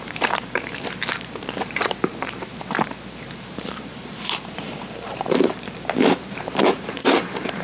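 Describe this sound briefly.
Close-up biting and chewing of a thick Oreo milk chocolate bar: a steady run of quick crunches and crackles as the chocolate and the cookie pieces in it break between the teeth.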